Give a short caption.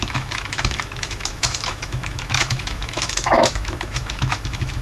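Typing on a computer keyboard: a run of irregular key clicks as code is entered.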